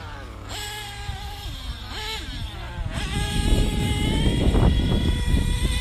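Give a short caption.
1/8-scale nitro GT RC cars with REDS GT 5T engines lapping the track: high-pitched nitro engines revving up and down through the corners and straights, more than one engine heard at once.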